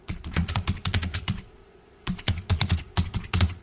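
Typing on a computer keyboard: two runs of quick key clicks with a pause of under a second between them.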